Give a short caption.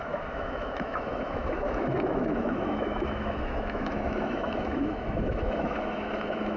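Muffled underwater sound from a snorkeler's camera: gurgling water with the steady drone of boat engines carried through the water.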